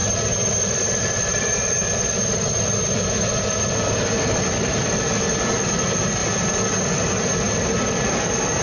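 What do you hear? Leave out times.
Airliner jet engines running steadily: a constant low rumble with a high, even whine over it.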